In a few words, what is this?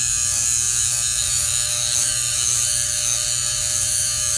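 hair clippers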